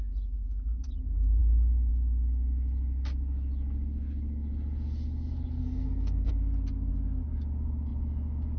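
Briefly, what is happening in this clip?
2000 Dodge Durango's 5.9-litre V8 with Hooker headers and Aero Chamber exhaust, heard from inside the cab as the vehicle pulls away and accelerates.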